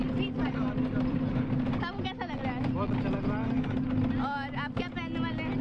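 People talking over the steady drone of a bus running on the road, heard from inside the cabin.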